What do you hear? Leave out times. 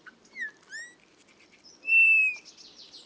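Male Eurasian bullfinch singing.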